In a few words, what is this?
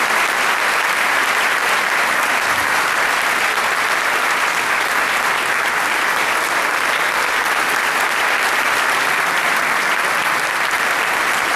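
applause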